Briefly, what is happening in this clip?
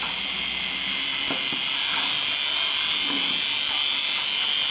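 Model Milan streetcars running on the track: a steady whir from their small motors and gears, with occasional clicks.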